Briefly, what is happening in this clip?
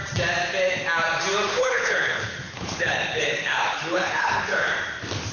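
Speech: one voice talking steadily throughout, with short pauses between phrases.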